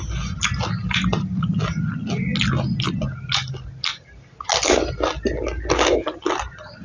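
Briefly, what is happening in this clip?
A person chewing crisp pani puri shells with green chillies, close up: many sharp crunches over wet chewing.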